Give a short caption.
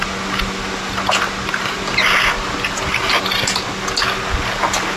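Close-miked chewing and eating by hand.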